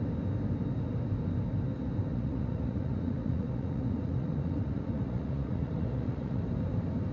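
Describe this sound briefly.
Cabin noise of an Airbus A320-200 climbing just after takeoff: a steady, low drone of jet engines and airflow, heard from inside the cabin beside the engine.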